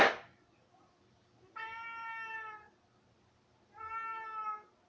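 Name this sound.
cat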